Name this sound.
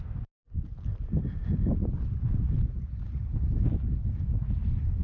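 wind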